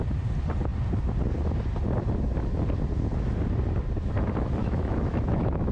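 Strong wind rumbling steadily on the microphone aboard a sailboat under sail, with the rush of choppy waves along the hull beneath it.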